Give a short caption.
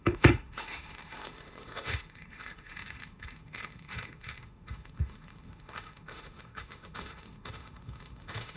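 Kitchen handling sounds: a silicone pastry brush spreading melted butter over chapati.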